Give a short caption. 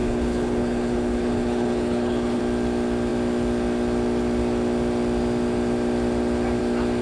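A steady machine hum at one constant pitch, with no rise or fall, like a motor or engine running at fixed speed.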